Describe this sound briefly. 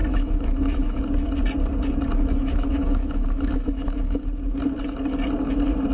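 Bicycle riding over paving and asphalt, heard through a camera mounted on its handlebars.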